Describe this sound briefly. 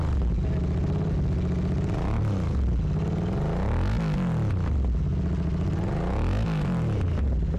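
Royal Enfield Interceptor 650's parallel-twin engine heard loud at its twin exhausts.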